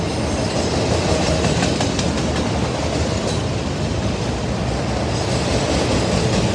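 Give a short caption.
Freight train rolling past with a steady rumble of wheels on rail and clickety-clack.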